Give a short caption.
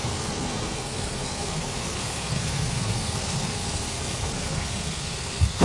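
A steady rushing noise that slowly swells.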